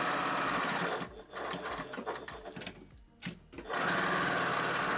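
Electric sewing machine stitching fabric in two runs, stopping about a second in and starting again about four seconds in, with a few small clicks in the pause between.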